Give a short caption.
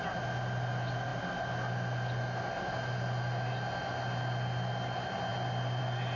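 Tupolev Tu-134B-3's two rear-mounted Soloviev D-30 turbofans heard from inside the cabin at low power on the ground: a steady low drone that throbs in a slow, even rhythm, with a thin high whine on top.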